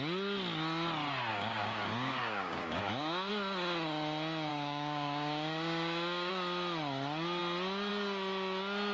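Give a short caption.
Stihl MS 362 C two-stroke chainsaw making a felling cut into a tree trunk at full throttle, its engine pitch sagging under load and climbing back again and again.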